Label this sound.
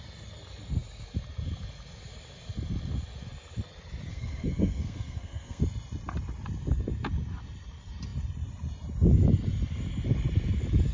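wind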